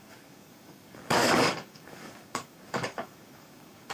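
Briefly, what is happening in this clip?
A kitten pouncing into a large plastic bag.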